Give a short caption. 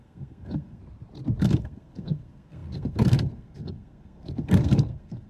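Gusts of hurricane wind buffeting the microphone.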